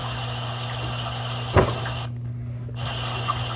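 Steady background hiss with a low hum, broken by one sharp click or knock a little under two seconds in.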